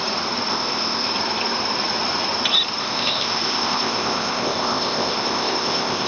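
Steady high-pitched chorus of summer insects over a soft background hiss, with a single brief click about two and a half seconds in.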